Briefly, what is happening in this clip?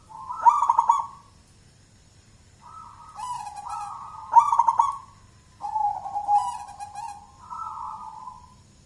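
Zebra dove cooing.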